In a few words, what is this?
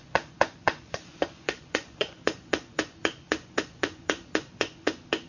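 tapping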